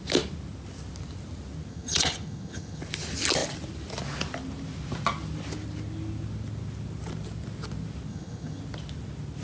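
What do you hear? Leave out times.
Layered clay and icing slime being poked, stretched and folded by hand, giving scattered sticky pops and crackles.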